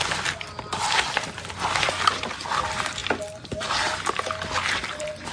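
Hand squeezing and stirring sliced carrots through thick batter in a metal bowl: wet squelching and sloshing in short bursts, about one a second.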